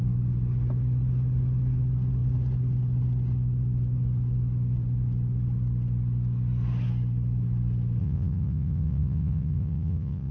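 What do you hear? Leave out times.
Honda Accord's engine and exhaust droning steadily while cruising at low speed.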